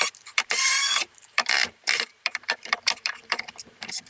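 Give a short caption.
Cordless electric screwdriver whirring in short bursts, one after another, backing out the screws of a PS5's metal shield plate. A few light clicks come first.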